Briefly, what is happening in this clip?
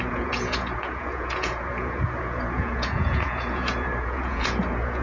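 Eating sounds of two people eating crab, fried fish and rice by hand: scattered soft clicks and smacks of mouths, fingers and food.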